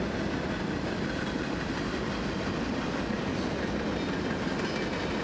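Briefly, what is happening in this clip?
Freight cars rolling past close by: a steady, loud rumble and clatter of steel wheels on the rails that goes on without a break.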